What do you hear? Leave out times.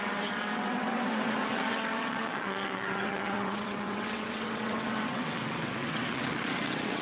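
Several historic racing cars' engines running hard one after another through a bend, their notes overlapping and rising and falling with throttle and gear changes.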